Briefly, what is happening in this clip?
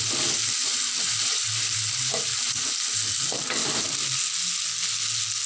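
Chopped chillies, shallots and garlic sizzling in a wok as they are sautéed until fragrant, with a metal fork-like utensil scraping and clinking against the pan as it stirs.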